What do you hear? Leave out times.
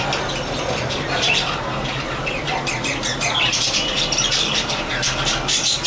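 Budgerigars chattering: rapid short chirps and squawks run together in a continuous warble.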